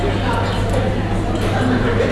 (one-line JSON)
{"title": "budapest, cafe central, indoor atmo", "description": "inside one of the famous traditional cafe places - here the central káveház\ninternational city scapes and social ambiences", "latitude": "47.49", "longitude": "19.06", "altitude": "122", "timezone": "Europe/Berlin"}